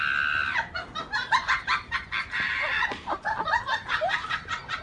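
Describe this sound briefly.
A rooster squawking and clucking as it scuffles with a dog, with people laughing.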